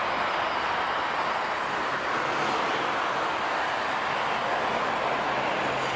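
Jet airliner engines giving a loud, steady rushing noise, with a faint low hum joining near the end.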